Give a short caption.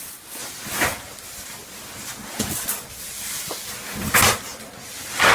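A few short knocks and thumps, about four, spread out.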